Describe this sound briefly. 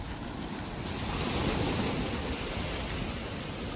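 Small Gulf of Mexico waves washing onto a sandy beach.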